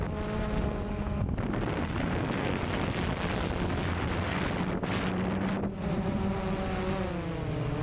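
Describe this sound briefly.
DJI Phantom quadcopter's motors and propellers humming, picked up by the onboard GoPro.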